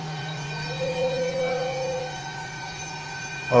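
A steady low hum with several faint, unchanging higher tones above it. A faint extra tone comes in about a second in and fades out a little past the middle.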